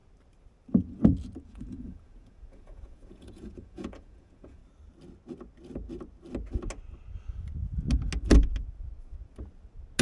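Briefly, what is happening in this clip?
Ratchet wrench working a bolt on a truck toolbox lid latch.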